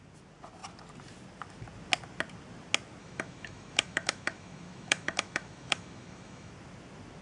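Light, irregular plastic clicks and taps from a small white plastic smart-switch housing being handled, about fifteen sharp clicks, some in quick clusters, stopping a little after five and a half seconds in.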